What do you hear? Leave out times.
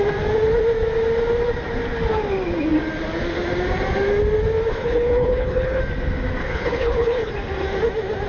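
Electric go-kart motor whining, its pitch rising with speed on the straights and dropping sharply several times as the kart slows for corners, over a low rumble.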